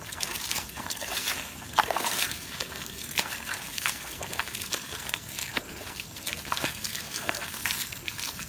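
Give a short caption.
Footsteps squelching and splashing through wet mud and shallow running water, in irregular steps.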